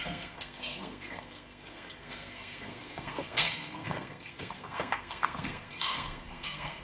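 A cat eating canned food from a stainless steel bowl: irregular wet chewing and licking, with the bowl clinking now and then.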